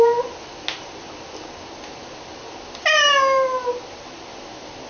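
Domestic tabby cat meowing twice, about three seconds apart, each call a long meow falling in pitch. A brief click sounds between the two meows.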